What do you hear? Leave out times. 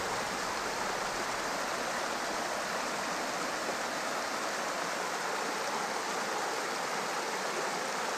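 Rocky mountain creek rushing and tumbling over boulders in small cascades.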